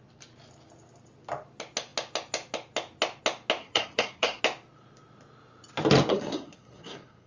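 A hand tool taps quickly and evenly, more than a dozen sharp taps at about five a second, as it knocks a firework shell's packed plug material loose into a ceramic bowl. About six seconds in comes a single louder scraping clatter.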